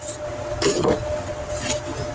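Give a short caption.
A sheet of drawing paper being handled and smoothed flat on a surface.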